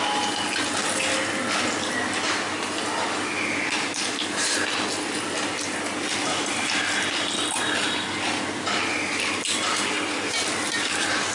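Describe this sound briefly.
Eating by hand from steel plates: chewing and mouth smacks, with fingers mixing rice and picking at fish on the plates, giving irregular sharp clicks and soft wet scrapes. A faint steady hum runs underneath.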